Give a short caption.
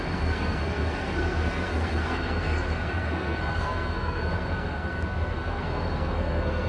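Reading & Northern diesel locomotive running at low speed while switching, its engine giving a steady low hum.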